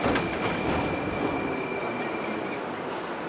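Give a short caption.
Moscow Metro train noise in a station.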